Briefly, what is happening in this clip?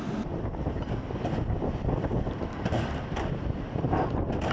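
Gusty wind buffeting the camera microphone, with scattered scuffing steps and handling knocks.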